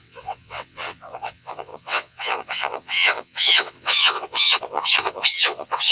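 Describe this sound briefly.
Chukar partridge calling.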